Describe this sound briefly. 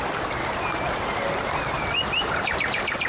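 Forest ambience.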